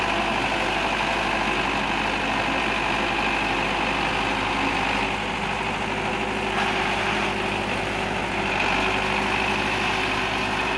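Farm tractor's diesel engine running steadily and loudly as the tractor works through deep wet mud, its tyres churning in the muck.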